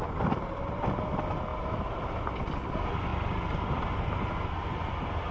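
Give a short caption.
A Honda CG 150 Fan motorcycle riding, its single-cylinder engine running steadily under wind noise on the microphone. Its empty top box rattles; the rider calls this a "batedeira" and puts it down to the box being empty.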